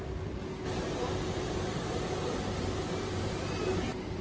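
Steady background noise of a large clothing store, with a faint constant hum. About a second in the noise turns brighter and slightly louder for about three seconds, then drops back.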